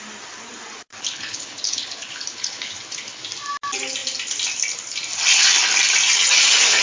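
Urad dal vadas deep-frying in hot oil in a steel kadai, the oil sizzling and bubbling. The sizzle is faint at first and gets much louder and brighter about five and a half seconds in, while the vadas are turned with a ladle, then cuts off suddenly.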